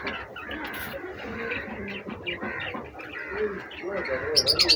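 Cockatiels chirping and chattering in many short calls, with a quick run of higher chirps about four and a half seconds in.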